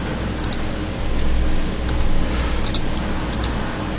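A few faint computer mouse clicks, scattered over a low steady hum.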